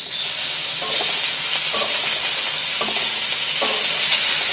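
Sliced raw bacon sizzling in a hot, seasoned wok, the hiss starting suddenly as the bacon goes in and then holding steady, with a few faint taps partway through.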